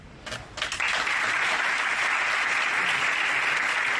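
Audience applause: a few scattered claps, then steady clapping from the whole room from about a second in.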